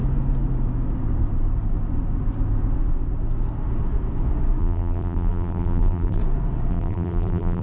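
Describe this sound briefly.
Supercharged Toyota Land Cruiser V8 driving along: a steady low engine and road rumble.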